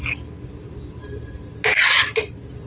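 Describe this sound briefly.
Metal spoon stirring and scraping around a ceramic bowl, mixing peanut butter, sweetened condensed milk and water into a sauce. It starts with a long stretch of fast scraping.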